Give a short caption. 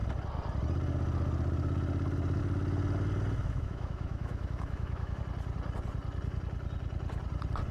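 Royal Enfield Interceptor 650's parallel-twin engine pulling away and accelerating through the gears: the revs climb, drop at each upshift and climb again.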